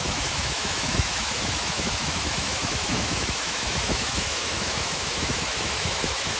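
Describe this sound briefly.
Waterfall plunging down a rock face.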